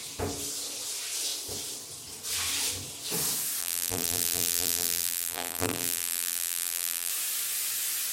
Soundscapes > Indoors
You can hear someone running a bath, that is, filling a bathtub with water. Microphones were placed in the hallway outside the bathroom to capture more ambient sound, and only one microphone was placed directly in the bathroom. This is the Single Track from the Mic that was outside the Bathroom in the floor, to generate more "Room-Tone". However there are the other single tracks and a Mixed-Version although available.
bathroom, running